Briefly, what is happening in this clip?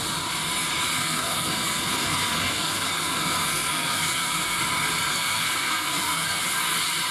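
Steady hiss of escaping steam from the saddle tank locomotive 1340 Trojan as it drifts slowly along the line with its coaches, with no distinct exhaust beats.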